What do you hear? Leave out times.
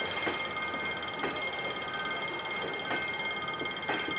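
Level-crossing warning alarm ringing steadily as passenger coaches roll slowly past. Scattered sharp clacks of the wheels come through over it.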